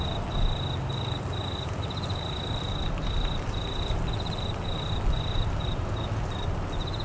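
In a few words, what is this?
rain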